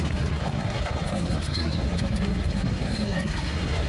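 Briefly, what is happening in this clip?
Adventure motorcycle engine running steadily while being ridden.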